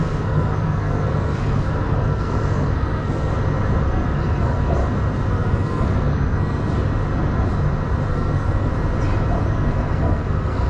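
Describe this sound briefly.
A Suzhou Metro Line 2 B2-type train running steadily between stations, heard from inside the car: a constant low rumble with a few faint steady tones above it.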